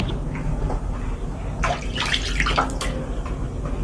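Light handling noise as hands work a piece of cotton fabric and a cloth tape measure: one short sharp tick just after the start, then a brief run of soft rustles and clicks around the middle, over a low steady hum.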